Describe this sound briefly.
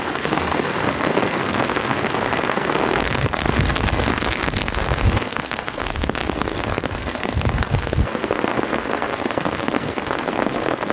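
Heavy rain pattering steadily on a canvas tent and tarp.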